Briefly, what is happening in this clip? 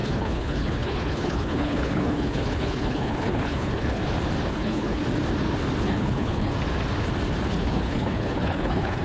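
Snowmobile engine running while riding, its pitch rising and falling a little with the throttle, with wind rumbling on the microphone.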